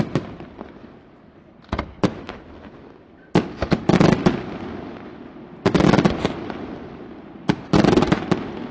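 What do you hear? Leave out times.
Aerial firework shells bursting.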